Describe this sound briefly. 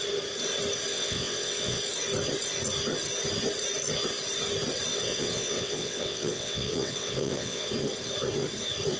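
Electric hand mixer running steadily at one speed, a constant motor whine, its beaters churning a thick white foam in a glass bowl.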